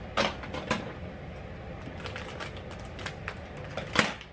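Plastic wrapper of a Skittles Giants candy pack crinkling and crackling as it is handled and opened, a run of irregular crackles with louder ones about half a second in and near the end.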